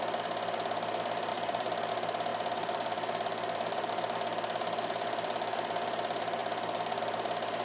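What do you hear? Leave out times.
Film projector running with a steady mechanical whir.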